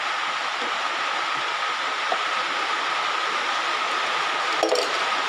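Hot oil sizzling steadily in the holes of an aluminium sostel frying pan as egg batter fries, with a brief clink of the metal spoon against the pan about five seconds in.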